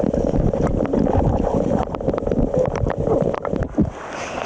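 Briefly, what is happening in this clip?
Lake water sloshing and splashing right at the microphone of a camera held at the surface, full of small crackling splashes and bubbling.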